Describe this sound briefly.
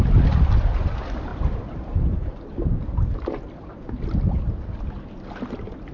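Gusty wind buffeting a head-mounted action camera's microphone, a rumbling roar that rises and falls in gusts, with water lapping against shoreline rocks beneath it.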